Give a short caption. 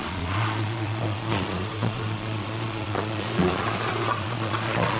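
Boatbuilding work noise inside a yacht's hull under construction.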